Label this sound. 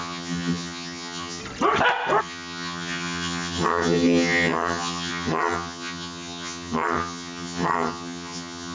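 dog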